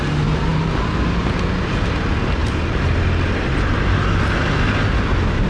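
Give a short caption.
City street ambience: a steady low rumble of road traffic.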